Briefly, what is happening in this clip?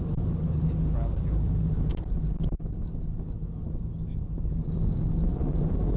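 Jet boat engine driving a Hamilton water jet, running loud and steady close to the bow.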